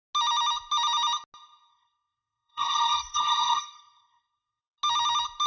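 Telephone ringing: three double rings, each a pair of short trilling bursts, about two and a half seconds apart.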